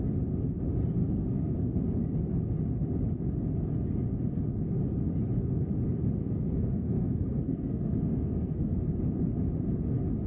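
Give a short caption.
Steady cabin roar of a jet airliner climbing after takeoff, heard from a window seat over the wing: a deep, even rush of engine noise and airflow with a faint steady hum higher up.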